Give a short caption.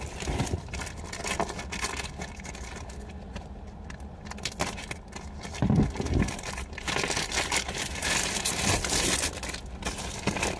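Plastic mailing bag being torn open by hand and a plastic-wrapped package pulled out of it: irregular rustling, crinkling and tearing of plastic.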